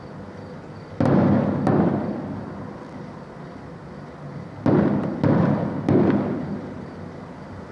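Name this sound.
fireworks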